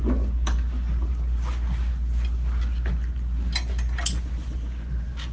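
A few light, sharp clicks and clatters from the grooming arm's noose and clamp being adjusted, over a steady low hum.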